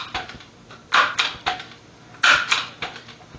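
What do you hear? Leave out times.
A Daisy multi-pump air rifle being pumped.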